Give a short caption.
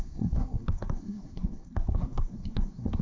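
Stylus tapping and scratching on a touchscreen while writing by hand: a busy, irregular run of sharp clicks and taps with dull knocks beneath.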